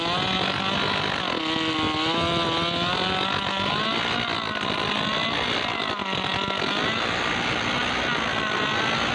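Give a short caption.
Small petrol engine driving a 6 cm four-blade propeller on a shaft in shallow water.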